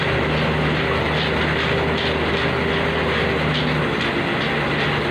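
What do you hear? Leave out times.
Elliptical cross-trainer in use.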